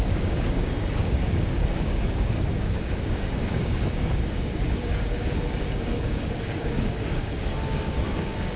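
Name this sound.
wind noise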